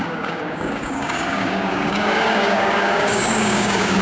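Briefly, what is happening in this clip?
Rally car at full speed on a tarmac stage, the engine at high revs.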